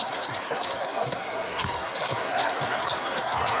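Live basketball game sound in an arena: a ball being dribbled on the hardwood court over a steady crowd murmur, with scattered short, sharp squeaks and taps from the players' shoes.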